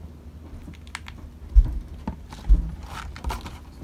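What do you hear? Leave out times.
Pages of vintage hardback picture books being turned and handled: irregular paper rustling and crinkling with scattered short taps and clicks.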